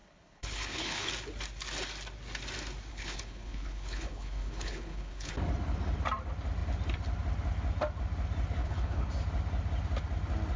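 Wood fire crackling and snapping in a stone bread oven, with many sharp cracks. About halfway through, a heavy low rumble joins it.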